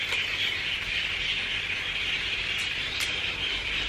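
A steady high-pitched background hiss with a few faint clicks.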